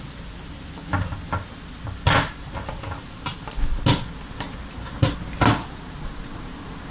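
Scattered light clicks and knocks from handling the plastic parts of a Roccat Skeltr keyboard while it is being taken apart, the sharpest about two, four and five and a half seconds in.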